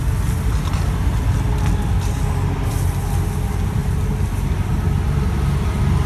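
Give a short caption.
Steady interstate traffic noise, a loud low rumble of cars and trucks passing at speed.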